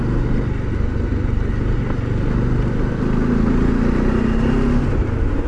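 Motorcycle engine running while riding at road speed, with steady road and wind noise; the engine note firms up a little past the middle and eases off about five seconds in.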